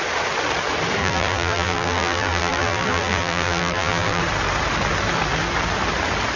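Steady, even rushing of rain falling on and around a camping tent.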